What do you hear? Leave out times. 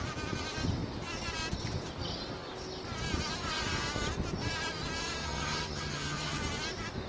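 Bumblebee buzzing at a poppy flower.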